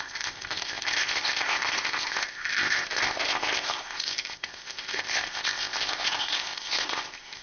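Trading-card pack wrapper being torn open and crinkled by hand: an irregular run of crackling rustles, loudest about two and a half seconds in, stopping shortly before the end.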